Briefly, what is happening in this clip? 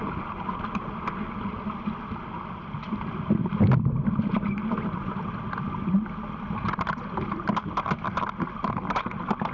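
Underwater hockey play heard underwater.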